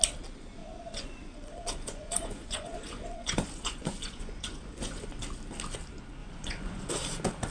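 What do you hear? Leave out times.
Close-miked chewing of rice and curry, with many wet mouth clicks, and fingers squishing rice into curry on a steel plate.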